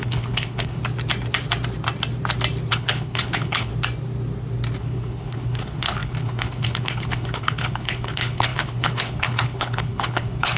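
Wheeler torque screwdriver, set to 25 inch-pounds, clicking in quick, irregular ticks as it tightens an optic's mounting screws into a pistol slide, with a pause of about two seconds partway through.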